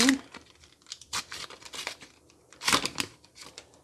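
A McDonald's Pokémon Match Battle booster pack's wrapper is torn open by hand, crinkling in a string of short rips. The loudest tear comes about three seconds in.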